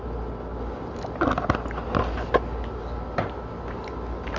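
Drinking water from a plastic bottle: a few soft gulps and mouth clicks picked up close by a clip-on microphone, then a short louder rustle near the end.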